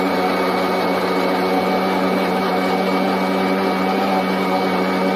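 A Rallison electric mixer grinder running steadily at full speed, its motor giving a loud, even drone as it grinds peeled mango pulp in its steel jar into a smooth, thick paste.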